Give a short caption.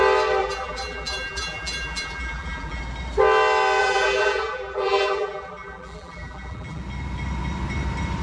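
CSX GE diesel locomotives' air horn sounding a series of multi-note blasts for a grade crossing.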